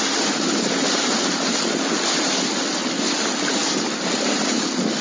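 Steady rush of wind on the microphone and water noise from a boat moving along a river.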